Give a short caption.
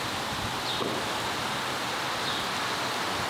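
A car running at low speed, a steady rumble mixed with wind noise.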